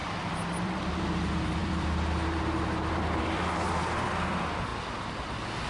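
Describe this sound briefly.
Busy road traffic: a continuous stream of cars passing close by, tyre and engine noise swelling and fading with each vehicle, and a low engine hum at times.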